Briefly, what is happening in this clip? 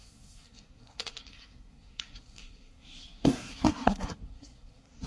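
Handling noise close to the microphone.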